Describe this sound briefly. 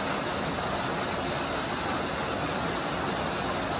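Creek water rushing over a low rock ledge in a loud, steady rush.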